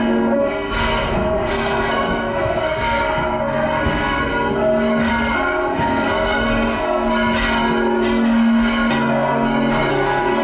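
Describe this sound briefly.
Large bronze church bells of a basilica bell tower ringing a loud peal heard up close in the belfry: many strokes in quick, uneven succession, each bell's tones overlapping and humming on under the next strikes.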